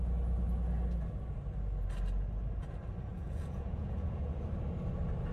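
Diesel semi-truck cruising at highway speed, heard from inside the cab: a steady low rumble of engine and road noise.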